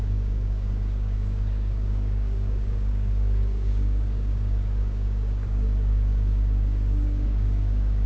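A steady low hum with an even hiss over it: electrical or equipment noise in a small room.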